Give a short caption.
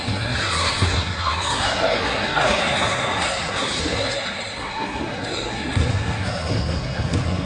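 Basketball game on a hardwood gym court: the ball bouncing, with indistinct shouts and voices of players and spectators echoing in the large hall.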